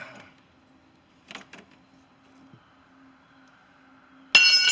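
Wrench work on the A/C receiver-dryer's bracket nut on a John Deere 4440 tractor: a few faint clicks, then about four and a half seconds in a sudden loud, high-pitched ring of metal lasting about half a second. A low steady hum sits underneath.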